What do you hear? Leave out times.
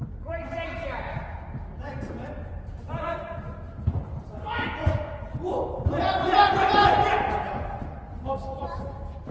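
Players' shouted calls to one another, echoing in a large hall, with occasional thuds of a football being kicked on the turf.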